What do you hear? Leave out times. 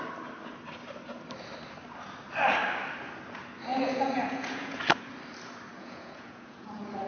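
Indistinct voices in short bursts in a large, echoing room.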